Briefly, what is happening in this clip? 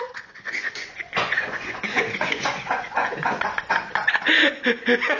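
People laughing loudly.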